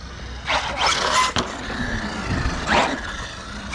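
Arrma Kraton EXB RC monster truck on 6S LiPo power, its 1650 kV brushless motor whining up in pitch in three short throttle bursts, with tyre noise on concrete.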